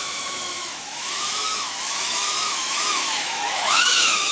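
BETAFPV Meteor75 Pro tiny-whoop FPV drone flying, its small brushless motors and ducted propellers whining, the pitch gliding up and down with the throttle. The whine swells louder and higher about four seconds in.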